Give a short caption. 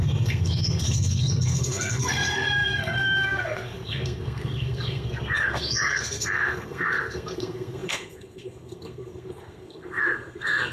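Birds calling in the yard.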